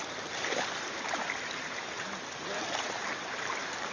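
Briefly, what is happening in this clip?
Steady rush of flowing river water, with splashing and water streaming off a fishing net as it is lifted out.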